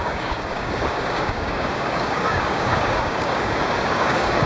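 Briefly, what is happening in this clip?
Shallow stream rushing over rocks, with wind buffeting the microphone.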